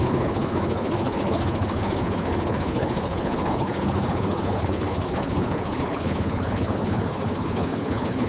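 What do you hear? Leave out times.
Multi-head computerized embroidery machine running, its needle bars stitching into velvet at a fast, steady rate: a continuous dense mechanical clatter over a steady low drone.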